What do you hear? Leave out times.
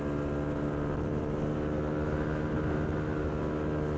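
Honda CBR125R's single-cylinder engine running hard at road speed.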